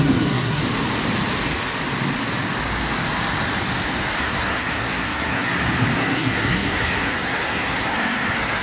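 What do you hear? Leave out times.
Heavy rain pouring down on a city street: a steady hiss, with cars swishing through on the wet road.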